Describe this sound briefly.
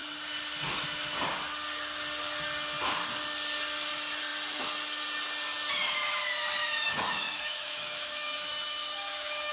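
CNC router spindle milling a wooden cabinet door panel: a steady whine over the hiss of the cutter, with a few short knocks.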